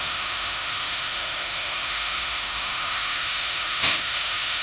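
Hot oil sizzling steadily as a thin stream of batter is drizzled into it and fries into crispy bits. A brief click about four seconds in.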